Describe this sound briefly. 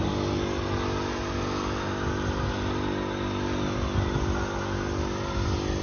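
AVA P80 electric pressure washer running with a PF22.2 snow foam lance spraying foam: a steady motor hum under the hiss of the spray.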